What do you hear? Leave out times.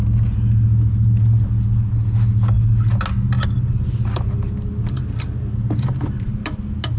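Light metallic clicks and rattles as the scooter's throttle cable and carburetor linkage are handled.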